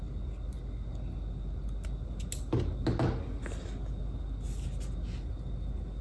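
Small craft scissors and paper at a desk: a brief cluster of sharp clicks and light taps about two and a half seconds in as a small paper tag is finished off and handled, then faint paper rustles, over a low steady room hum.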